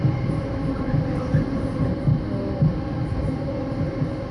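Passenger train running along the track, heard from inside the carriage: a steady rumble of wheels on rails with a faint whine and a few irregular louder low knocks.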